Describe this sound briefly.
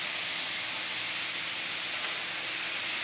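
25 kJ CNC drop forging hammer striking hot steel in its die.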